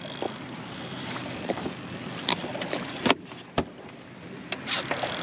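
Steady wind and water noise on a small fishing boat, broken by a few sharp clicks and knocks, the loudest a little before the four-second mark.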